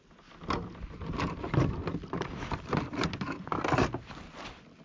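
Fishing gear being handled in a kayak: a busy run of knocks, clicks and rustles that builds about a second in and dies away near the end.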